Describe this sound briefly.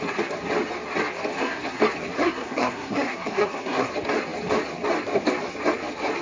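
Cooked mustard greens (saag) being mashed with a hand masher in a large aluminium pot over a high flame. It gives fast, irregular strokes, wet squelches and knocks against the pot, over a steady hiss.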